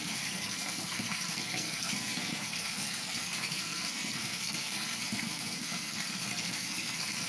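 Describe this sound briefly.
Water from a tap pouring steadily into a styrofoam box holding a live fish.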